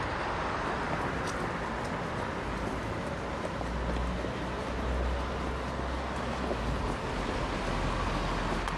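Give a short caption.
Steady road traffic noise: a continuous wash of passing cars with a low rumble underneath, holding at an even level.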